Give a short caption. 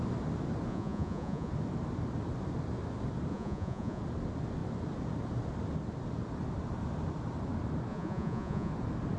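Steady rush of flowing river water, an unbroken even noise heaviest in the low end.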